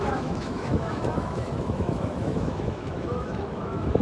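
Wind noise on a phone microphone, a steady low rumble, with faint voices in the background.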